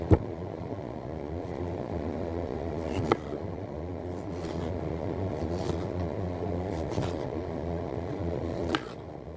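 A steady low mechanical hum with a few sharp clicks as a tomato is cut into wedges by hand with a knife. The loudest click comes just after the start, and the hum drops a little near the end.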